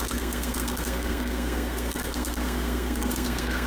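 Computer keyboard keys clicking in short, irregular runs of keystrokes as a command is typed, with brief pauses between runs.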